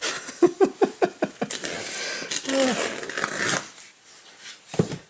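Rustling and scraping of a plastic-bagged, boarded comic book and a cardboard mailer being handled, with many small clicks. A single thump about five seconds in as the cardboard mailer is set down on the table.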